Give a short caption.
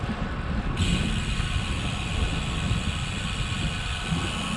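Wind buffeting the microphone of a camera on a moving road bicycle, riding into a headwind, with tyre noise on the paved trail.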